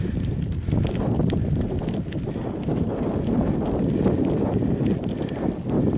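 Bicycle rolling over cracked, weathered asphalt: a steady rumble of tyres on the rough surface with many small rattling knocks from the bumps, and wind buffeting the microphone.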